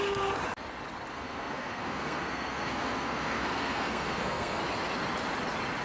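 Electric suburban train's traction motors whining, falling slowly in pitch as it brakes into the station. About half a second in this cuts off abruptly to a steady, quieter rumble of road traffic around the train standing at the platform.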